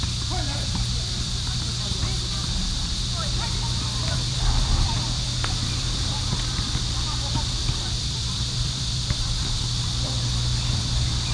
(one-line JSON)
{"title": "龍崗萬坪公園, Zhongli Dist., Taoyuan City - At the entrance to the park", "date": "2017-07-10 16:39:00", "description": "At the entrance to the park, Traffic sound, Cicadas, play basketball", "latitude": "24.93", "longitude": "121.25", "altitude": "165", "timezone": "Asia/Taipei"}